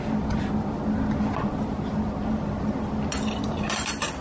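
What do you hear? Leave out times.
Metal chopsticks clicking against each other and a ceramic plate.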